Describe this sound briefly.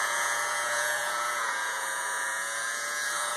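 Handheld cordless pet-hair vacuum's small motor running with a steady whine, its pitch sagging briefly and recovering several times.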